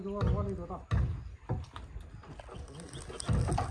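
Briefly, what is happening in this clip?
Irregular sharp wooden knocks as crossbeams are fitted into the posts of a traditional timber house frame, mixed with workers' voices calling to one another.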